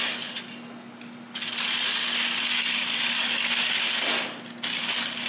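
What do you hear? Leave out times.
Small robot's electric drive motors and gearboxes running in starts and stops, a whirring, clattering mechanical noise as it drives over carpet.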